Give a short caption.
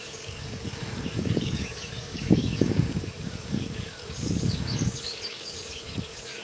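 Outdoor lakeside ambience: small birds chirping in quick repeated calls.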